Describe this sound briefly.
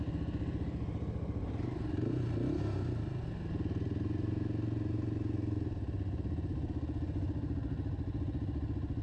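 Off-road vehicle engine running steadily under throttle.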